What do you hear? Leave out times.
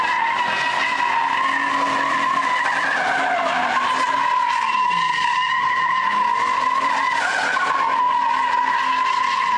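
Toyota Tacoma X-Runner's V6 held at high revs while the rear tyres squeal without a break through continuous donuts.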